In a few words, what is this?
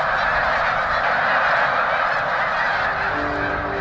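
snow geese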